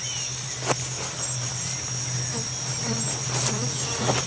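Rainforest insects keeping up a steady high-pitched drone over a faint low hum, with one light tap about a second in.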